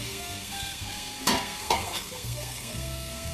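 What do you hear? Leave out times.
Cubes of pork sizzling in hot butter and oil in a stainless steel pot.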